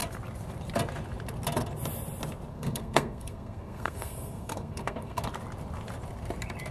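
Scattered small clicks and scrapes of a screwdriver turning a terminal screw on a heat pump defrost board, over a faint steady background noise.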